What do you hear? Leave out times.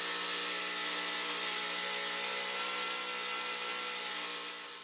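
Electric drill driving a homemade wood lathe, and an angle grinder working the spinning wooden blank.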